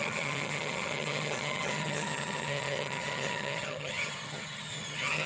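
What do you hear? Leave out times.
Handheld electric drill running steadily, its motor whine rising and falling again and again as it is pressed into the work and eased off.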